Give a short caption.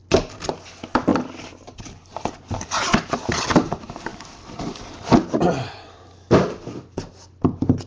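Cardboard box being opened by hand.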